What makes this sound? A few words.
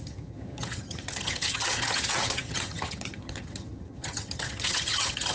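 card pack wrapper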